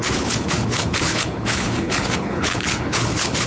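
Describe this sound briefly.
Paper towel crinkling and rustling as hands press and pat it down over potato strips to blot them dry.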